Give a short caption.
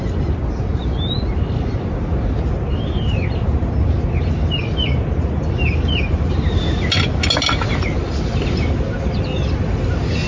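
Small birds chirping in short calls over a steady low background rumble.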